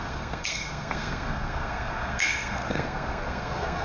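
Two sharp finger snaps, one a little after the start and the second about a second and three quarters later, over a faint low room hum.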